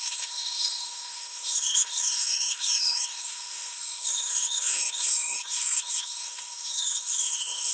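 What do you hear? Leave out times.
Craftsman rotary tool with a carbide pine-tree burr grinding into a cast iron lathe tailstock, opening up a crack. Its high-pitched whine dips in pitch each time the burr bites into the iron and climbs back as it eases off, over and over, with short pauses between passes.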